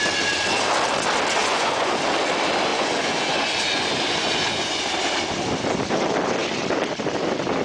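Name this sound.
train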